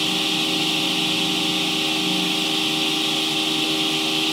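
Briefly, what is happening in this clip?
A large water-cooled circular saw blade on a block cutter grinding steadily through a stone block, with a steady machine hum under the noise of the cut and the spray. The sound shifts abruptly a few times.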